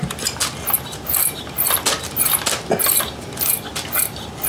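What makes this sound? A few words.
sewing machine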